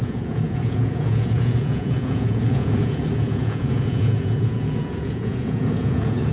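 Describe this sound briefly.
NF6D low-floor tram running, heard from inside the car: a steady low rumble of wheels on rail, with a faint motor whine that rises and falls now and then and a few light clicks from the track.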